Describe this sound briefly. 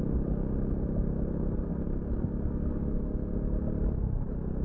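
Bajaj Dominar 400 UG's single-cylinder engine running through its stock exhaust while riding.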